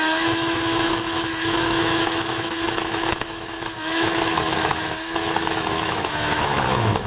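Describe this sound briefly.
A race car engine starts up abruptly and runs, its pitch creeping upward in a few steps over most of half a minute.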